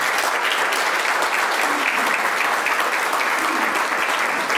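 Audience applauding, swelling quickly at the start and then holding steady.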